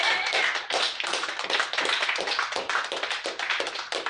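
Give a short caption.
A small audience applauding.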